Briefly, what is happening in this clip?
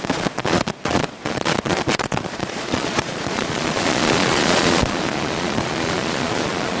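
Dense, irregular crackling and popping noise.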